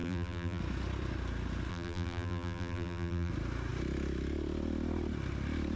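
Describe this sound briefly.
Off-road motorcycle engine running continuously, its note rising and falling with the throttle, heard from an onboard camera with wind rumble and trail clatter underneath.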